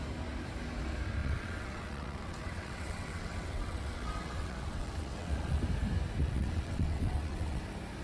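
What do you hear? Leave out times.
City road traffic: cars passing with a steady low rumble.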